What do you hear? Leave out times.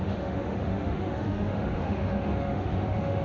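Steady, loud mechanical hum with a low drone, as from a motor running continuously.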